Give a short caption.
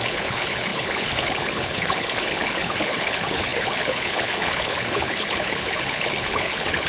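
Small mountain stream trickling and splashing over rocks in a shallow stony bed, a steady rushing flow.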